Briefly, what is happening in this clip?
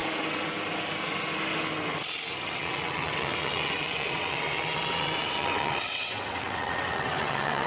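Diesel engines of classic semi-trucks running steadily as the trucks roll slowly past one after another.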